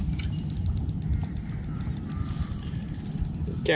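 Fishing reel ticking in a fast run of light clicks while a hooked trevally is fought on light tackle; the ticks thin out around the middle, over a low steady rumble.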